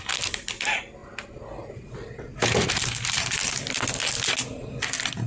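Glossy chocolate-bar wrapper crinkling as it is torn open and peeled off a milk chocolate bar. A little crinkling comes in the first second, then a louder stretch from about two and a half seconds.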